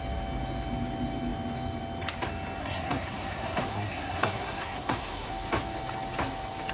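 Canon i-SENSYS MF3010 laser printer running a copy: a steady motor whine over a low hum. From about two seconds in there are regular clicks about every two thirds of a second as a sheet feeds through and is pushed out.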